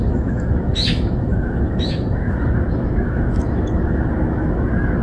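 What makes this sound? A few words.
bird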